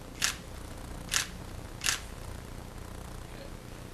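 Three faint, sharp camera shutter clicks, roughly a second apart, over quiet room hum: a group photo being taken.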